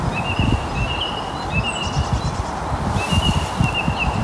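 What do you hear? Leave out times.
Small birds chirping in quick runs of short high notes through the first two-thirds, over a steady outdoor hiss.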